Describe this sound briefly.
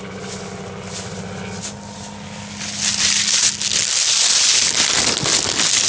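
Crinkling, rustling noise in two long spells.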